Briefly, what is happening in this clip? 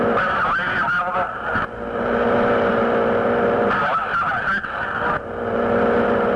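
Fire department radio traffic recorded off the air: thin, muffled, unintelligible radio voices. Several times they give way to a steady buzzing tone while the channel stays open.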